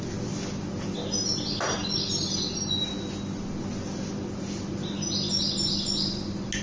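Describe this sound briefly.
A small bird chirping in two short runs of quick high notes over a steady low hum.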